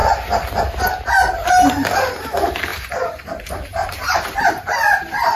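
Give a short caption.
Young Australian Shepherd puppies squeaking and whining, with many short, high calls overlapping one another.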